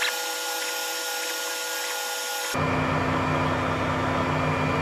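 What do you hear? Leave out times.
Anet A8 3D printer running its auto bed-levelling routine in sped-up footage: a steady high whine from its stepper motors and fans.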